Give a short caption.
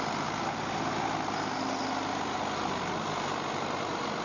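Diesel tractor engines running steadily under load in deep mud: a Kubota B2441 compact tractor and an older cage-wheeled tractor working together.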